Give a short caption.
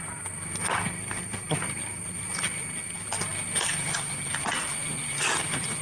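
Clear plastic packaging bags crinkling and crackling in the hands as a part wrapped in foam sheets is unwrapped, with a handful of sharp, irregular crackles.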